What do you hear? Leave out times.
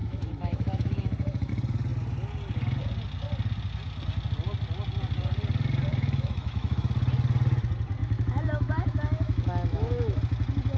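A vehicle engine idling steadily close by, with people talking in the background.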